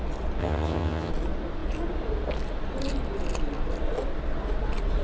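Close-up chewing and mouth-smacking of rice and soyabean curry eaten by hand, with scattered wet clicks, over a steady low rumble.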